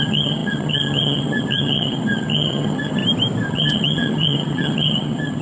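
A chorus of coquí frogs: many overlapping two-note 'co-kee' calls, each a short lower note followed by a rising higher chirp, several a second, over a steady high insect drone. The whole chorus slowly fades.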